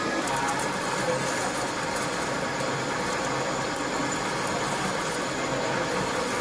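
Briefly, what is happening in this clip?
Metal lathe running with the steel workpiece spinning.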